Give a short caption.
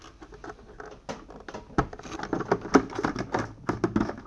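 Clicks, knocks and rattling of a Vax wet and dry vacuum's plastic housing being reassembled by hand, with parts pressed together and bolts driven home with a box driver.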